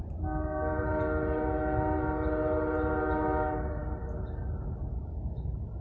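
Horn of a distant, approaching CSX GE ES44AH freight locomotive sounding one long blast of about three seconds, several notes at once in a steady chord, starting about half a second in. A low rumble runs underneath.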